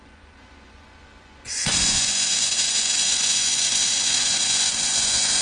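MAG welding arc from a Sherman DigiMIG 200 Dual Puls MIG/MAG welder, struck about one and a half seconds in and held for about four seconds as a steady sizzle, then cut off.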